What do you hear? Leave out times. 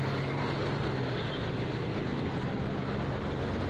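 Steady city traffic noise heard from a moving bicycle: a continuous rush with the low hum of engines running nearby.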